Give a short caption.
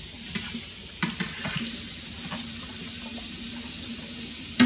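Kitchen faucet running steadily into a stainless steel sink, with plastic plates clattering and knocking now and then as they are rinsed under the stream and set into the dishwasher rack.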